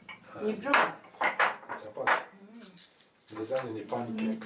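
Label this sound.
dishes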